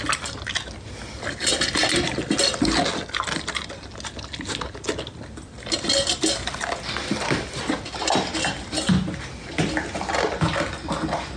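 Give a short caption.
Siberian husky eating from a stainless steel bowl: irregular small clinks and scrapes of food and muzzle against the metal, with chewing.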